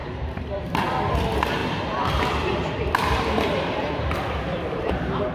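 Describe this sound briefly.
Pickleball paddles striking the plastic ball.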